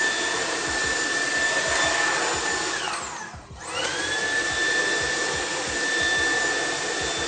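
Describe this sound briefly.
Dreame P10 cordless stick vacuum running at maximum power on a pile bath mat: a high motor whine over the rush of suction.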